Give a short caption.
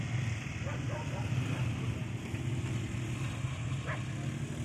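Diesel locomotive engine idling with a steady low rumble.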